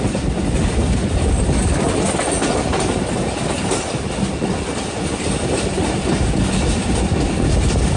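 Passenger train running along the track: a steady heavy rumble with the wheels clacking over rail joints.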